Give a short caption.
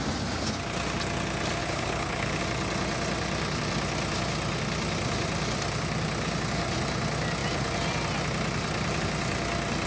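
Tractor-driven groundnut thresher running under load as vines are fed in by hand, its drum noise over the Farmtrac 45 hp tractor's diesel engine.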